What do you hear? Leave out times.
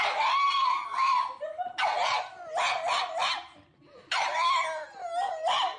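Pug howling in wavering, pitched calls, about three bursts with short gaps between them, each a longer note that breaks into several quick short pulses.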